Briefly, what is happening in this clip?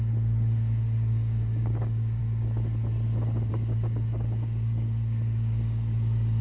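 Utility vehicle's engine running at a steady cruising pace, a constant low hum.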